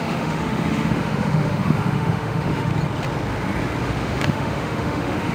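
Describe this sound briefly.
Wind buffeting the microphone over a low, steady engine rumble from ships on the water.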